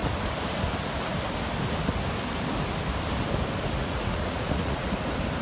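Rough surf breaking and washing up a beach: a steady, unbroken rush of churning water.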